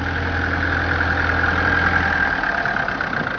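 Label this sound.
minibus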